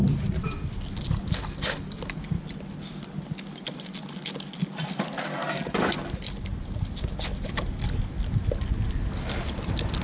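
A dog eating raw sheep offal from a plastic tray: wet licking, chewing and lip-smacking in irregular clicks and smacks.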